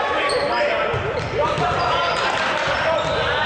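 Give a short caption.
Volleyball rally in an echoing gym: players' voices calling, with several sharp hits of the ball.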